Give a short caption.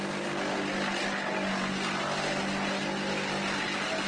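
Engine-driven wood chipper running steadily: an engine drone under a dense wash of noise.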